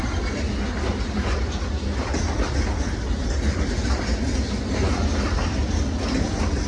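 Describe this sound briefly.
Cars of a mixed freight train rolling past: a steady low rumble with the clickety-clack of steel wheels over the rail joints.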